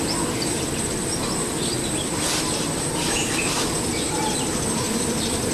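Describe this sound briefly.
A cluster of honey bees hums steadily.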